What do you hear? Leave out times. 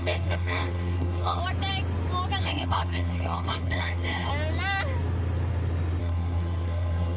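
Steady low drone of a car cabin at motorway speed.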